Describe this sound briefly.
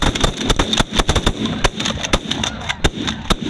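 A rapid volley of about twenty shotgun shots from several hunters firing at once at a flock of snow geese overhead.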